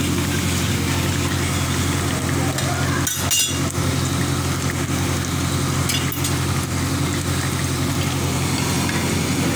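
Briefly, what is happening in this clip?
Momo dumplings deep-frying in a wok of oil, sizzling steadily over a steady low hum.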